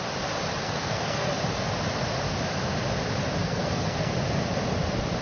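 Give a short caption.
Ocean surf washing on a beach.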